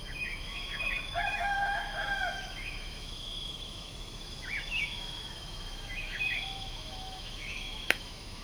Crickets, cicadas and birds very early in the morning around the pond at Puh Annas guesthouse. A very soft atmosphere, slowly getting more lively.
Chang Wat Chiang Mai, Thailand